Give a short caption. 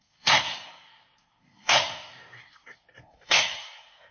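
10 mm semi-automatic pistol fired at a steady pace.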